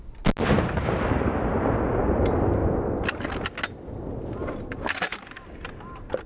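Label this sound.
shotgun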